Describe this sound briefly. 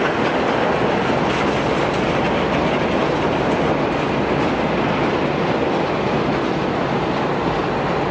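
Steady roar of airliner jet engines.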